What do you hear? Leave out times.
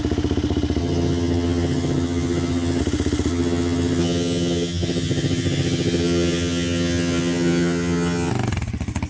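Can-Am DS 450 quad's single-cylinder four-stroke engine running steadily.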